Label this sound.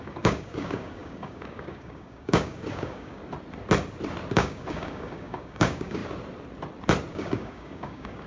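fireworks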